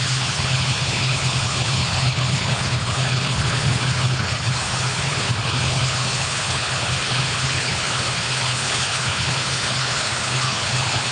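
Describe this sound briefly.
Twin turboprop engines of an ATR 72-600 airliner running, propellers turning, as a steady low drone with a hissing wash.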